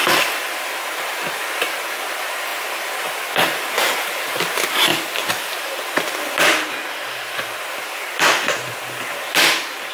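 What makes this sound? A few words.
knife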